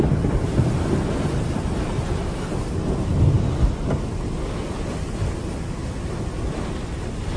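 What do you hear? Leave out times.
Thunderstorm: a steady rush of heavy rain under rolling thunder.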